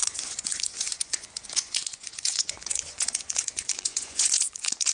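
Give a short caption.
Foil Pokémon booster pack wrapper crinkling and tearing as it is pulled open by hand, a continuous run of irregular crackles.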